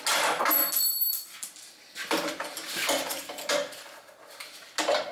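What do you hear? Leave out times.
Cordless drill-driver running in several short bursts, backing out the screws that hold the cool box's compressor-unit housing, with clatter of sheet-metal parts being handled between the bursts.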